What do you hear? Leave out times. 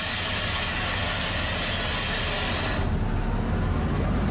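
Cabin noise inside a moving bus: steady engine and road rumble.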